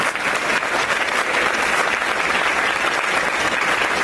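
Audience applauding: many people clapping, steady and sustained.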